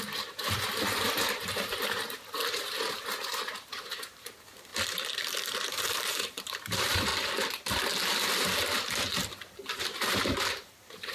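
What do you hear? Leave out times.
Plastic bags of soft-plastic fishing baits crinkling as they are rummaged through and handled, in bursts with short pauses, with a few light knocks against the counter.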